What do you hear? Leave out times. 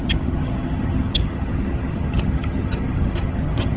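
Scattered small clicks and taps of steel chopsticks picking food from a soup bowl and plate.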